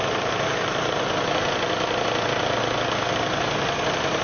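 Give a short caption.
Mini rice huller running steadily, hulling and milling paddy straight into white rice in a single pass.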